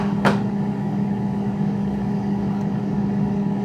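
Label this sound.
refrigerator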